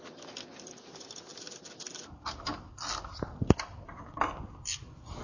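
Hand ratchet clicking as it turns a 10 mm bolt, a quick run of clicks for about the first two seconds. Then come scattered metal clinks and knocks of tool and parts.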